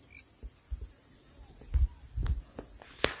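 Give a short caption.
Steady high-pitched insect chorus, shrilling without a break.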